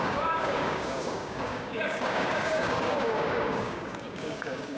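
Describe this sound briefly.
People shouting in bursts in a large sports hall during a kickboxing bout, with thuds of gloved punches and kicks landing.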